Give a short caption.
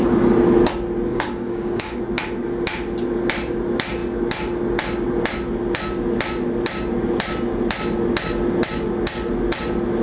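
Hand-forging.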